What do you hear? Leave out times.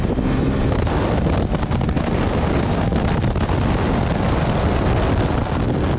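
Honda CRF450RL single-cylinder four-stroke engine running hard at speed, under heavy wind noise on the microphone.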